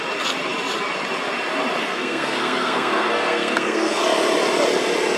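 Steady background noise with the faint hum of a distant vehicle engine, growing a little louder past the middle.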